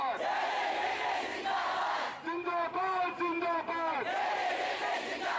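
Protest slogan chanting in call and response: one man shouts a slogan through a microphone and a large crowd of students shouts the answer back together. The crowd's answer comes twice, with his shouted call between.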